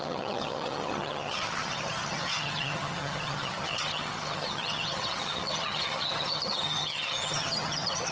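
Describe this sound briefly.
Wild birds singing and calling in a morning forest by a lake: many short chirps and trills repeating throughout, over a faint steady background hum.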